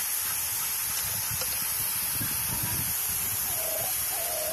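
Pressure washer spraying with a steady, loud hiss. Near the end, a dog lets out three short, wavering whine-like calls at the spray, the sound the owners call it "talking" to the washer.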